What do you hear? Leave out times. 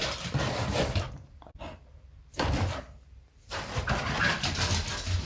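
A dog scuffling and rustling as it moves about inside a small wooden cupboard: three bursts of rough noise with short quiet gaps between them.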